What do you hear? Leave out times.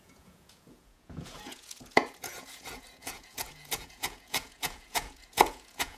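Wooden chopsticks knocking and scraping against a stainless steel frying pan as spaghetti is tossed, in irregular sharp clicks.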